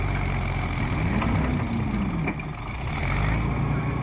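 Caterpillar crawler tractor engine running under load as it moves a heavy harvester onto a trailer, its pitch rising and falling once about a second in, with a few knocks.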